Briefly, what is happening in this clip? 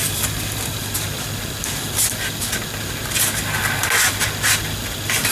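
A heavy kraft-paper notebook insert being handled and its pages flipped: scattered short rustles and taps.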